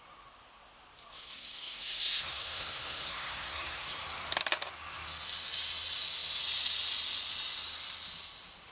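A loud rushing hiss for several seconds, then near the end metal tongs clinking against the kamado grill's steel cooking grate.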